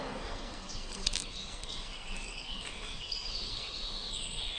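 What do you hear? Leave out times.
Hand tool working a small piece of wood: a gritty scraping that swells and fades in uneven strokes, with a few sharp clicks.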